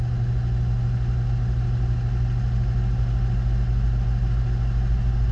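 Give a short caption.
Washing machine drum spinning at a steady speed, heard from inside the drum: a loud, even hum with a strong low drone that holds unchanged throughout.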